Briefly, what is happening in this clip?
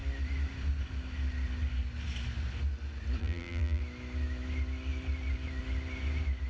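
Sport bike engine accelerating hard.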